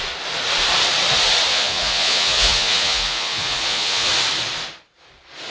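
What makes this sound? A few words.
hiss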